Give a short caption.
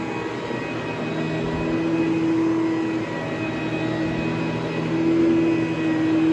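ProTeam commercial upright vacuum cleaner running steadily as it is pushed over carpet: a constant motor hum and whine over a rush of air, swelling slightly now and then.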